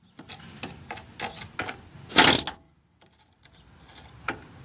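Hammer striking a chisel against the sheet-steel lower door pillar to knock off a pop-riveted patch panel: light taps and clinks, then one loud metal-on-metal strike about two and a half seconds in, then a few more light taps.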